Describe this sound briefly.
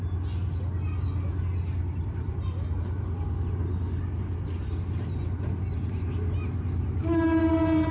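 Train approaching out of sight.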